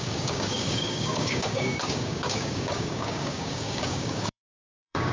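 Stir-frying in a wok over a gas burner: a metal spatula clanks and scrapes against the wok several times over a steady sizzle of frying greens and meat. The sound breaks off abruptly near the end.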